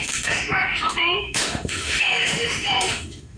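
Voices talking indistinctly, with one sharp click about halfway through.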